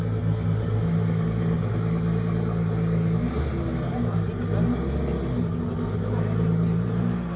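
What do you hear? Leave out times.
Turbocharged Nissan RB30 single-cam inline-six running at a steady idle.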